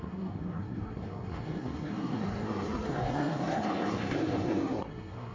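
Steel Vengeance roller coaster train running on its steel track over the wooden support structure, a rising rumble that grows louder as it approaches and drops off abruptly about four and a half seconds in.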